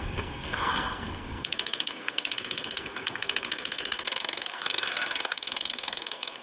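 Hand saw cutting a notch into a wooden pole: quick back-and-forth strokes start about one and a half seconds in, each one a fast clicking rasp of the teeth through the wood, with short pauses between groups of strokes.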